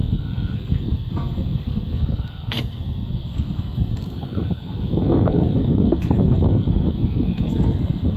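Gusty wind buffeting the microphone, a jagged low rumble that grows louder from about the middle of the clip, with a few brief clicks of handling near the end.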